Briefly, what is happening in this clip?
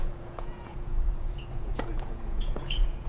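Tennis ball being bounced and struck with a racket on a clay court: scattered sharp pops and thuds.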